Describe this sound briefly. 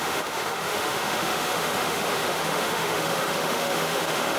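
A Cessna 172's piston engine and propeller running steadily, heard from inside the cabin.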